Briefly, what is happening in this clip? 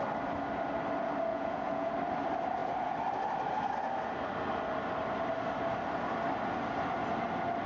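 Running noise of a JR East E217 series electric train, from motor car MoHa E216-2044: a steady whine from the motor car over continuous wheel-and-rail rumble. The whine's pitch drifts slightly up and down with the train's speed.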